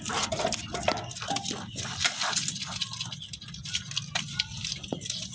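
Porcupine gnawing on corn: a run of irregular crisp crunching clicks as its teeth bite through the kernels.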